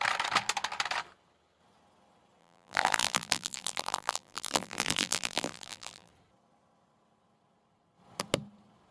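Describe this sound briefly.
A car tyre rolling over and crushing things one after another: about seven separate bursts of cracking and crunching, from plastic toys breaking and vegetables splitting, with short quiet gaps between.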